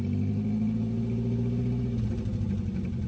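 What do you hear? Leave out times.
Old car engine running at a steady idle.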